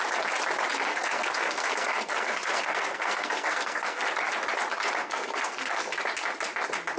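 A small crowd applauding: dense, steady clapping that cuts off abruptly near the end.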